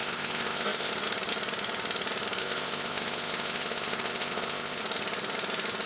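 Impact wrench hammering steadily as it drives the forcing screw of a clamshell bearing puller, pulling a carrier bearing off a Dana 25 differential carrier.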